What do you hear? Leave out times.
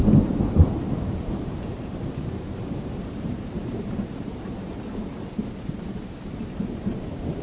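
A roll of thunder.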